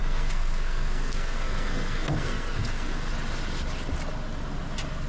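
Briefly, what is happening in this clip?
A car's rear door is unlatched and swung open over a steady low engine hum.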